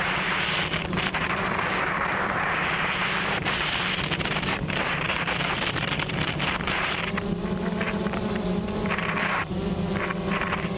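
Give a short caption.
DJI Phantom quadcopter's motors and propellers humming, heard through the camera mounted on the drone, the pitch stepping up and down as the rotor speeds change.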